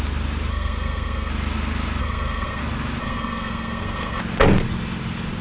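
A car's rear hatch (tailgate) shut with a single sharp thud about four and a half seconds in, over a steady low background hum.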